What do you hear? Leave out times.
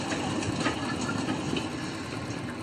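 Coconut dehusking machine running steadily while it tears the fibrous husk off a coconut.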